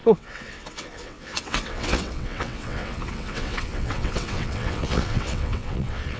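Mountain bike riding fast down a rough trail of roots and rocks: tyres rumbling over the ground with many sharp knocks and rattles from the bike. A brief falling squeal sounds right at the start.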